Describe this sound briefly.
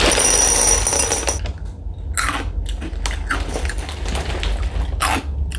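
Scattered light clicks and taps.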